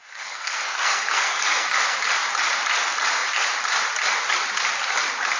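Audience applauding: dense, steady clapping that swells up within the first second and eases off near the end.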